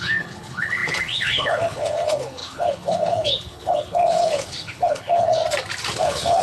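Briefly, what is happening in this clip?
Birds calling in an aviary.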